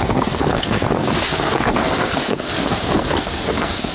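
Strong wind buffeting the microphone over the rush of storm waves breaking, rising and falling in gusts.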